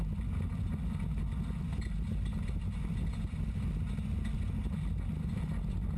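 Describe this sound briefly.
Four-cylinder dirt-track race car engine running hard under racing load, heard from inside the cabin. It is loud and steady, a continuous low drone that does not let up through the lap.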